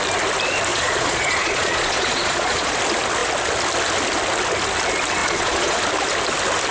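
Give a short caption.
Shallow stream running steadily over a stony bed, a continuous rush and trickle of water. A few short high chirps sound over it.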